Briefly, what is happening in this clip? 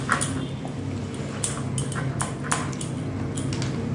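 Kitchen knife chopping soft fish roe on a plastic cutting board: irregular light knocks and taps of the blade meeting the board, with a steady low hum underneath.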